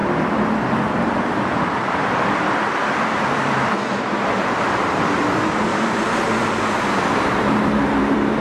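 BMW M4 GTS's twin-turbo straight-six driving on the road amid traffic noise, its engine note rising over the last few seconds as it pulls away.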